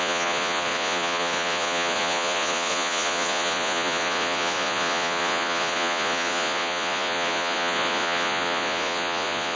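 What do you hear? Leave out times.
Steady rushing of surf breaking on the shore.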